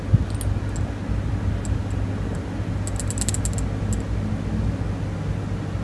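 Small, light plastic clicks and taps from handling a handheld glucose meter and fitting its test strip, scattered through, with a quick cluster of them about three and a half seconds in. A faint steady low hum runs underneath.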